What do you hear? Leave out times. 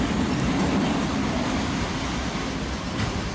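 Loaded autorack freight cars rolling past on jointed track, a steady rumble and clatter of wheels on rail.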